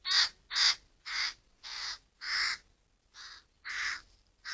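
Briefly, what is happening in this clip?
Hooded crows cawing.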